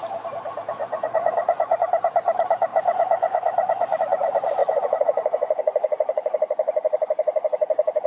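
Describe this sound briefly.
Male cururu toads (Rhinella marina) giving their advertisement call: long, low, rapidly pulsed trills.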